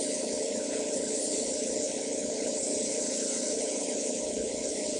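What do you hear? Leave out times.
Compressed-air paint spray gun hissing steadily as it sprays a final coat of wood finish, the hiss swelling and easing, over a steady mechanical hum.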